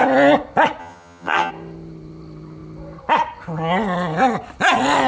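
Aidi (Atlas Shepherd) puppy barking at a cat, five sharp barks. Between the barks come long low growls and wavering, drawn-out yowls, the sounds of a dog–cat standoff.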